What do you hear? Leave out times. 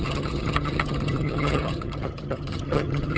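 EZGO golf cart driving over rough woodland ground, its motor running steadily, with the pitch rising and falling several times as it speeds up and slows.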